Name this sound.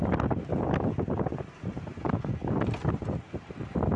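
wind noise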